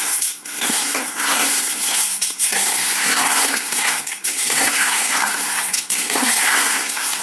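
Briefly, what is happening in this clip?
Steel slotted ladle stirring a dry fried snack mix of field beans, peanuts and roasted gram in a stainless steel bowl: the pieces rattle and scrape along the bowl, with frequent clinks of the ladle against the steel.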